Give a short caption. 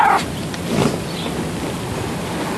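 Cats pawing and nosing at a green plastic circular track toy, with a few short scuffs and knocks.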